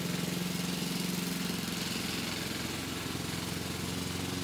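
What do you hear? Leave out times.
The 3 HP Briggs & Stratton four-stroke engine of a 1960s Goodall rotary push mower running steadily at full speed while cutting grass.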